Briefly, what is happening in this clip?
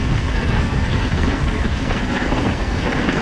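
Mountain bike on a rough trail: wind noise on the helmet camera's microphone, with the tyres and bike rattling over the ground.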